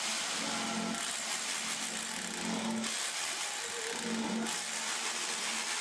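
Corded rotary hammer drill boring into a plastered wall: a loud, steady grinding hammer, its sound shifting a few times as the drill works.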